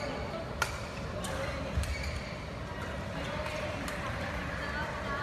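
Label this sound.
badminton racket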